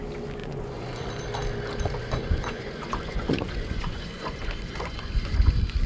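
Wind buffeting the microphone in a steady low rumble, with a steady hum that stops about two seconds in. Scattered light clicks from the spinning reel and tackle come through as a fish is played on a bent rod.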